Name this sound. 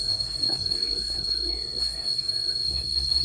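insect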